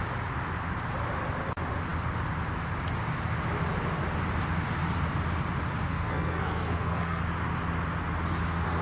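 Steady outdoor rumble and hiss with a low hum underneath. In the second half a small bird gives a run of short, high chirps, about two a second.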